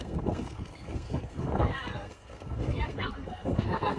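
Wind rumbling on the microphone, with brief snatches of people's voices about two and three seconds in.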